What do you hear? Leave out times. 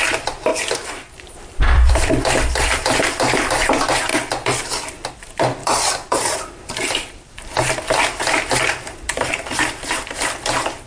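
A metal spoon stirring and scraping thick flour batter against a steel bowl, beating it to break up lumps.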